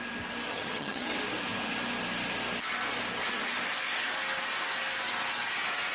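A machine running with a steady, noisy whirr that grows louder and brighter about three and a half seconds in.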